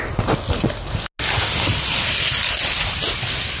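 Dry beech leaf litter rustling and crackling as a hand and body move through it on the forest floor, with many small crisp clicks. It follows a brief silent gap a little over a second in.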